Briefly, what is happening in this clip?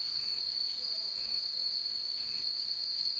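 Steady, unbroken high drone of cicadas.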